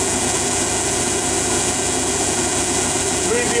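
Steady machine running noise from a three-phase alternator rig powering a wireless Tesla coil: an even, constant hiss with a fast flutter low down.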